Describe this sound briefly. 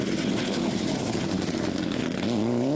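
Mitsubishi Lancer Evolution rally car's turbocharged four-cylinder engine at full throttle, rising in pitch and breaking at each gear change, in several separate passes. Between the passes the engine sinks into a steady rushing noise.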